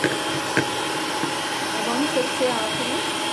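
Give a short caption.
Electric hand mixer running steadily, its twin beaters whisking eggs into a froth in a plastic bowl, with a constant whine. Now and then the beaters click against the side of the bowl.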